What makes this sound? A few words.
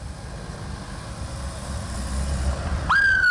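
siren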